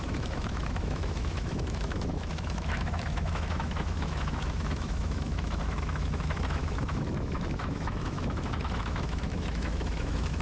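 Steady noise of a fishing boat under way: the engine running with a constant low rumble, mixed with wind on the microphone and the hiss of water spray hitting the sea.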